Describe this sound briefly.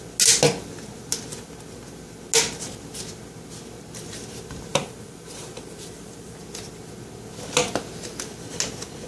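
Hands handling a flexible corrugated plastic P-trap tube and its rubber washers, making scattered light clicks and taps with a few sharper knocks.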